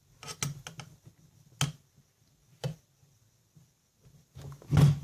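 Small metallic clicks of a hex driver and grub screw working in a model propeller shaft's universal joint, a few scattered clicks, then one much louder knock about five seconds in.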